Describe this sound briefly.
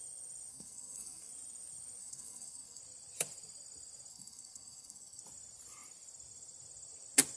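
A few sharp plastic clicks and knocks as an outdoor weatherproof outlet cover is handled and fitted onto its box with a screwdriver.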